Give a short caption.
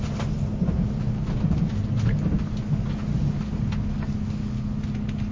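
Passenger train running at speed, heard from inside the car: a steady low rumble of wheels on the rails.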